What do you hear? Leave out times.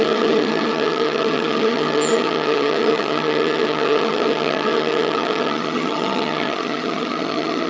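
Busan Metro Line 2 train running, heard from inside the passenger car: a steady rumble of wheels and track.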